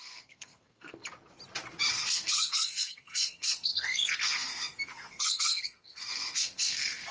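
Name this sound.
conure chicks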